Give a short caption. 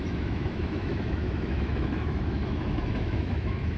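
A freight train's cars rolling past on the rails, making a loud, steady noise of steel wheels on track that does not change.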